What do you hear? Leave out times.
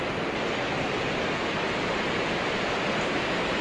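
Steady, loud rushing of heavy storm rain on the building's roof, heard from inside.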